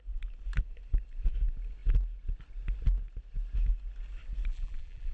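Heavy wind buffeting on a helmet camera's microphone over a drift trike running downhill, with many irregular knocks and rattles as the trike slides off the road into the leaf litter and goes over.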